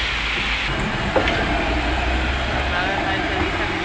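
Street ambience: a steady low rumble of vehicles, with a hiss that drops away about a second in and faint voices further off.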